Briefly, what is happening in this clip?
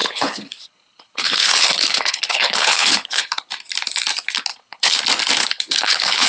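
Crinkly wrapping being crumpled and pulled open by hands to get at beaded necklaces, in two long stretches of loud crackling, after a few light clicks of the items being handled.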